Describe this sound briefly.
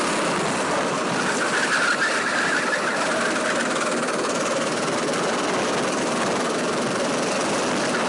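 Go-kart engine running at speed, heard from on board as a loud, steady rush of noise.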